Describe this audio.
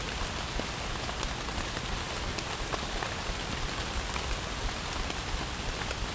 Soundscapes > Nature
2025 09 08 05h00 Gergueil in combe de poisot - Vorest valley ambience
Subject : Ambience recording of the forest. Inside a "combe" (bottom of valley) forest. Microphone was under a bolder/rock with a tree ontop a few meters from the path. Date YMD : 2025 September 08, 05h00 Location : Gergueil 21410 Bourgogne-Franche-Comté Côte-d'Or France. Hardware : Zoom H2n XY mode. Small rig magic arm. Weather : Rain. Processing : Trimmed and normalised in Audacity. Zoom was set at 6gain, added a little in post. Notes : Nothing of significance, I don't hear many animals sadly. There is a thunderstorm and heavy rain in the recording.
ambience, 21410, combe, downpour, H2n, Tascam, Gergueil, rain, valley, nature, ambiance, Zoom, night, forest, field-recording, France, country-side, XY, Cote-dor, rural